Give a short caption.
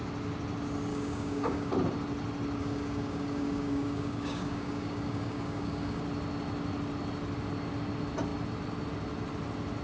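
Hydraulic knuckle-boom crane on a Scania R124 truck folding in, with the truck's straight-six diesel and hydraulic pump running at a steady hum.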